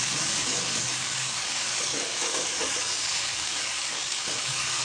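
Shredded cabbage sizzling in a frying pan as a metal spatula stirs it into the fried spices, with faint scraping of the spatula along the pan.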